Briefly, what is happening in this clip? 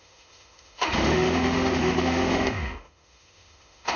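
Mercury outboard engine turning over in short bursts.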